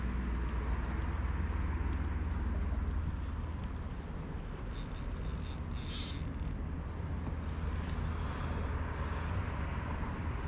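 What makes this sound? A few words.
ambient noise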